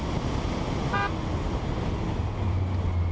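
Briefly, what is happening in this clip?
Porsche 912's flat-four engine running on a downhill mountain road.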